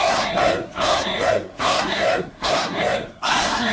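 A woman praying aloud, loud and fervent, in quick runs of short shouted syllables with a short break for breath about every second.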